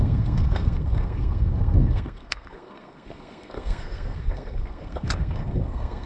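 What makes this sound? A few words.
wind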